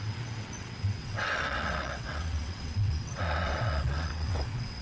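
Heavy breathing close to the microphone: loud, hissing breaths about every two seconds from someone out of breath, over a low rumble and a faint steady high insect trill.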